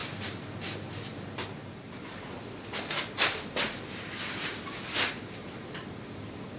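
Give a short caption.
Paintbrush working acrylic paint onto a stretched canvas.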